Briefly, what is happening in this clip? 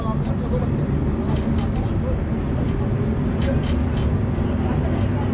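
Steady low rumble of a boat under way on the water, its engine mixed with wind and water noise.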